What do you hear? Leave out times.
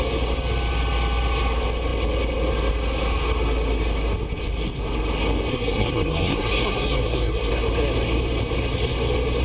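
A CB radio receiver on the 27 MHz citizens band putting out a steady rush of static with a low hum underneath, muffled by the set's narrow audio, with no clear voice coming through.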